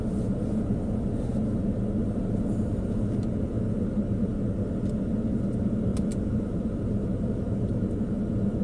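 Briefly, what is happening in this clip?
A Ford pickup's engine idling, heard from inside the cab.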